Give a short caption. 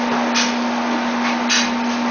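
Room tone.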